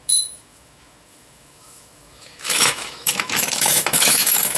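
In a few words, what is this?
metal parts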